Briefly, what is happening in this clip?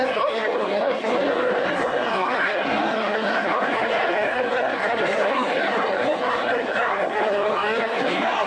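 Steady crowd chatter: many people talking over one another in a packed pub.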